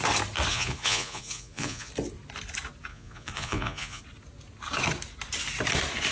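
Paper banknotes and the plastic envelope pages of a cash binder being handled: a run of light rustles and clicks, sparser in the middle and busier again near the end.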